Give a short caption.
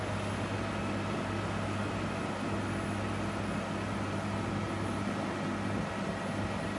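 Diamond core drilling rig's diesel power unit and hydraulics running steadily: a continuous low hum with a few faint whining tones above it.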